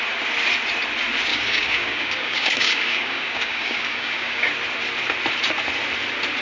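Crumpled white packing material rustling and crinkling as hands pull it out of a cardboard box and handle it, with scattered crackles and a sharper crackle about two and a half seconds in.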